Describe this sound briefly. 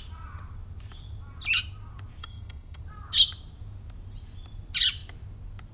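Eurasian tree sparrow chirping.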